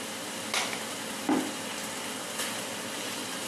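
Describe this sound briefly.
Chicken strips sizzling in a non-stick wok as honey goes in for the glaze.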